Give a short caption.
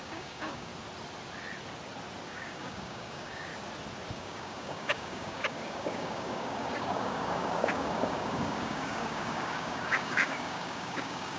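Flock of mallard ducks and ducklings giving scattered short quacks and calls.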